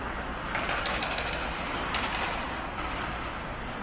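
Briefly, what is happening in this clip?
Ice hockey play on a rink: skates scraping the ice and sticks working the puck over a steady noisy background, with faint shouting from players and a couple of sharper knocks of stick or puck.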